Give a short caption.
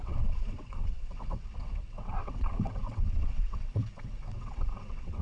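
Wind buffeting an action camera's microphone on a kayak at sea, with water lapping and slapping against the hull. The sound comes as a low, uneven rumble that swells and fades in gusts.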